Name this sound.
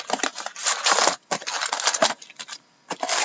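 foil wrapper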